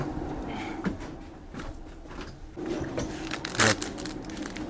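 Steady machinery hum in a ship's provision store, with handling noises from the delivered stores: a small knock about a second in and a short, sharp louder noise near four seconds.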